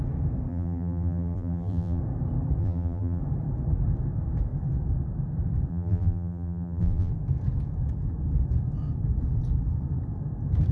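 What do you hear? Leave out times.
Steady low road rumble heard from inside a moving car's cabin.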